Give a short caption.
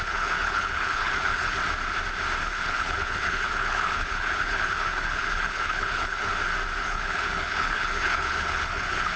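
Wind rushing over a helmet-mounted camera as a Kawasaki Ninja 250 pulls away and cruises, with the engine droning underneath.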